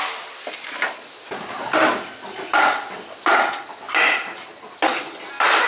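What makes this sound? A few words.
knocking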